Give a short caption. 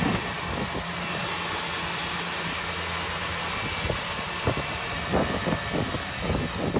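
A 1993 GMC pickup's 4.3-litre V6 idling steadily with the hood open, with a broad hiss from its fan and belt-driven accessories. A few short knocks and clunks come from handling the truck.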